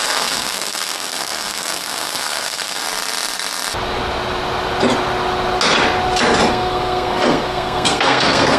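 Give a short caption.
Everlast iMig 200 MIG welding arc crackling steadily as a bead is laid on steel plate, at 19.5 volts with the arc force turned down for a softer arc.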